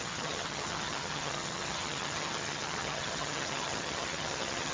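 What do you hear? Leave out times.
Small forest stream rushing and splashing over boulders in short cascades, a steady loud rush of water.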